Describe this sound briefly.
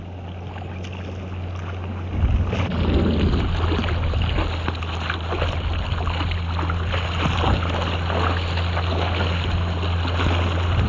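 Seawater rushing and splashing, with wind rumbling on a helmet-mounted GoPro's microphone while surfing.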